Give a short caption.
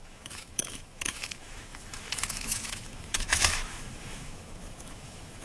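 Small flat steel digging bar scraping and clinking against stones and gravel in dry soil, in scattered short strikes.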